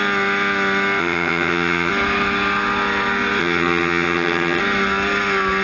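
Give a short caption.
1974 Rupp Nitro 340cc two-stroke snowmobile engine running at a steady high pitch at racing speed.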